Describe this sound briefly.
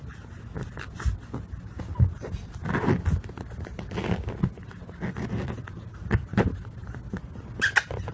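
Three-week-old pug puppies moving about, with scattered faint scratching and clicking and a few brief squeaks.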